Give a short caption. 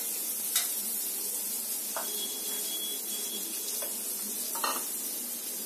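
Paneer tikka skewers sizzling on a hot tawa over a gas burner: a steady hiss, with a few light clicks and taps here and there.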